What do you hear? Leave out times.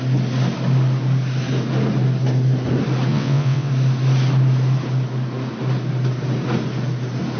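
Small motorboat's engine running with a steady low drone while under way through choppy sea, with a few short splashes of waves and spray hitting the boat.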